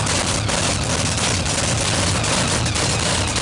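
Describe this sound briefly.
Supercharged V8 engine of the Frantic Ford funny car running steadily through open exhaust headers, a loud, rapid crackle without any revving.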